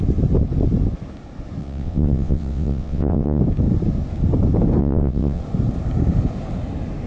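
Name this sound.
wind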